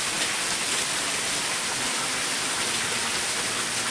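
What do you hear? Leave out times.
Heavy rain pouring steadily in a thunderstorm.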